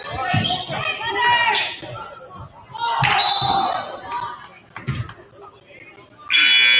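Gymnasium scoreboard horn sounding once for just under a second near the end, the loudest sound here. Before it come shouting voices, a few basketball thuds on the hardwood and a short shrill whistle blast about halfway, as play is stopped for a referee's call.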